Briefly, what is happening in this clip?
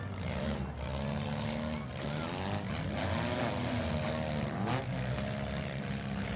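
Several demolition-derby cars' engines revving up and down together, overlapping, with sharp crashes of car bodies slamming into each other several times.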